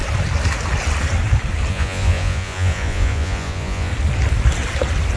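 Wind gusting on the microphone as an uneven low rumble, over small waves washing against shoreline rocks.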